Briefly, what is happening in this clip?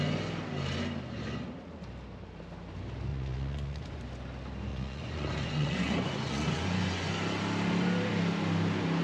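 The Lesorub truck's 7.4-litre V8, coupled to an automatic gearbox, revs hard under heavy load as the truck churns through deep forest mud. The revs rise and fall.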